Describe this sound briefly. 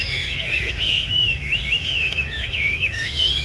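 Caged Chinese hwamei (họa mi) singing: a continuous, fast run of varied whistled phrases that switch pitch rapidly.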